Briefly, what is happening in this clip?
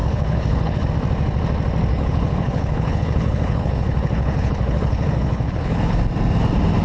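Classic motorcycle engine heard from the rider's own bike, running steadily under way.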